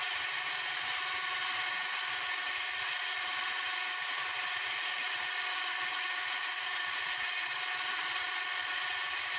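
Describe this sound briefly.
Superwinch Winch-In-A-Bag 12-volt electric winch running with a steady whine, reeling in its cable under load as it drags a wooden post of about 30 pounds, powered from a portable jump starter.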